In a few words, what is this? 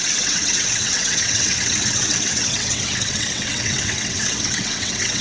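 fidget spinner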